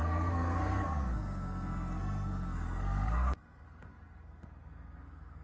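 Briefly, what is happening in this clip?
Off-road competition 4x4 truck engines revving hard, rising and falling in pitch.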